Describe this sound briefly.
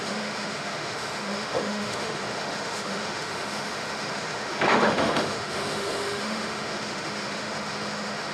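Backhoe loader's diesel engine idling steadily while the front loader is worked.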